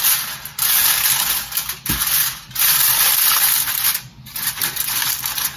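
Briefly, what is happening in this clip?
Aluminium foil crinkling and crackling as it is pressed over a bowl and crimped around the rim, in a series of bursts with short pauses between them.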